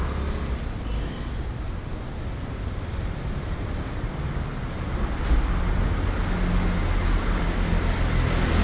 Walking through the street, Traffic Sound, Shopping Street